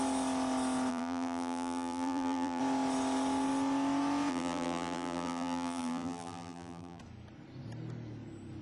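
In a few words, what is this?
car exhaust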